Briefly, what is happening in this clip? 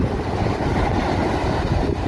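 Small ocean waves breaking and washing up a sandy beach, the surf noise swelling and easing as each wave comes in, with wind rumbling on the microphone.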